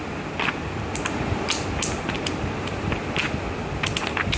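Pages of a bound paper notes booklet being flipped by hand: a dozen or so short, irregular paper ticks and flicks.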